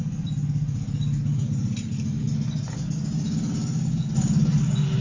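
Hot air rework station's blower running with a steady low hum, growing louder about four seconds in, as it is readied to desolder a small inductor from a phone board.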